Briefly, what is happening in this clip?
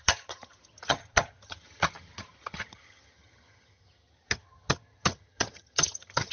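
Ice being cracked and chipped off a frozen small motorcycle engine and frame with a metal hand tool: rapid runs of sharp cracks, taps and snaps.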